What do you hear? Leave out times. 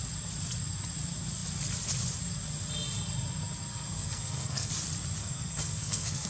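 Steady outdoor background noise.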